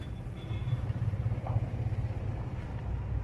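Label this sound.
car horn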